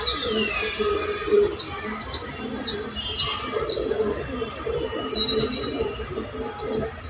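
A small bird's high whistled calls: a run of about five short notes, each rising and falling, evenly spaced, then two longer trilling notes held at one pitch. Faint low pigeon cooing sounds underneath.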